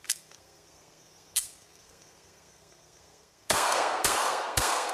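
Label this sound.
pistol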